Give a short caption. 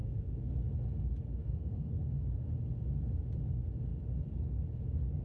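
Turboprop airliner engines at takeoff power, heard from inside the cabin during the takeoff roll: a loud, steady propeller drone with a deep hum underneath.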